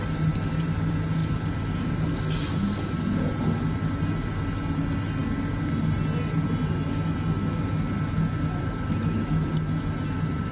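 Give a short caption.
Marinated meat sizzling on a wire grill over a charcoal burner, with brief louder spits of hiss now and then, over a steady low hum.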